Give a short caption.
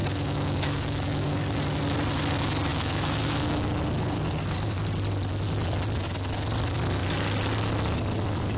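Harley-Davidson Sportster Seventy-Two's 1200 cc air-cooled V-twin running loud through its pipes while the bike is ridden, its note fairly steady. Wind noise rushes over the microphone.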